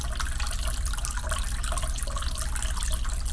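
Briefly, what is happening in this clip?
Tabletop water fountain running: water trickling steadily from one poly-resin vase into the next and splashing into the basin below.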